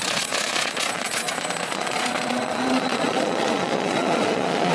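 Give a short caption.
Stadler-built Rhaetian Railway ABe 8/12 "Allegra" electric railcar running past on the station track.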